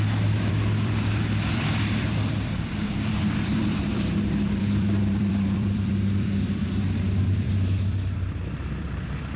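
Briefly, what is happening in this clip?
Bombardier Dash 8 Q400 turboprop at takeoff power, its two six-bladed propellers giving a loud steady drone with a strong low hum during the takeoff roll.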